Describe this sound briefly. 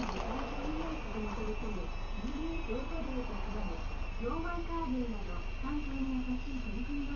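Recorded announcement voice over a city bus's onboard speakers, over the steady low drone of the bus running.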